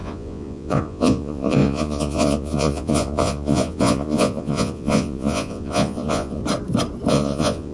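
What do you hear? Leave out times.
Precision screwdriver driving small Torx screws through micarta knife-handle scales into the tang. A few light clicks come first as the screws are set in place.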